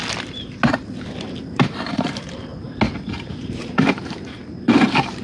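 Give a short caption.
A digging tool chopping into the hard earth of a termite mound.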